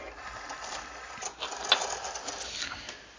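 Cricut cutting machine drawing a cutting mat in through its rollers: a small motor whirring, with a few faint clicks, dying away about three seconds in.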